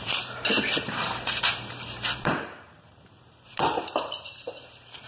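Hammer blows smashing a metal fidget spinner on a concrete floor: a series of sharp knocks, the loudest about two and a half seconds in, then another hard strike just before four seconds as the spinner breaks apart.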